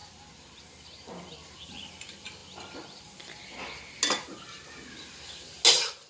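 Metal spatula clanking and scraping against a wok during a stir-fry, with one loud clank about five and a half seconds in and a lighter clink a couple of seconds before it, and faint small clinks earlier.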